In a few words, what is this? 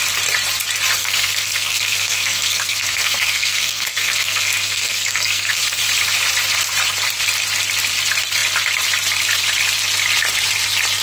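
frying food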